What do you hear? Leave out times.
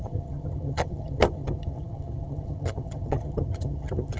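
Wooden spoon stirring grated bar soap dissolving in hot water in a metal pot, with scattered light clicks and scrapes of the spoon against the pot over a steady low rumble.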